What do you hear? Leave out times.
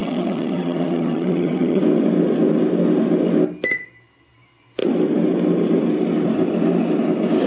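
Simulated engine sound from a GT Power RC engine sound module's small speaker.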